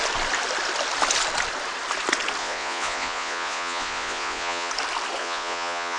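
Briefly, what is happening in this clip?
Mountain stream running.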